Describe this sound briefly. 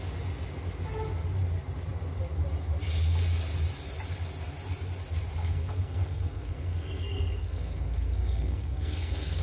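Spoonfuls of sprouted green moong batter sizzling as they drop into hot oil in the cups of an appe (paniyaram) pan, with a spoon ticking against the pan.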